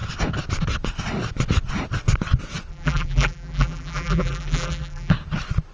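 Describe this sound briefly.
Close, loud scratching and scraping noise with several sharp knocks, in two stretches separated by a short pause.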